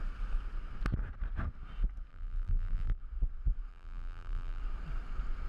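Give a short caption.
Heavy surf breaking over shoreline rocks and washing through them: a continuous rush of churning water with a deep rumble, broken by frequent short knocks and thumps.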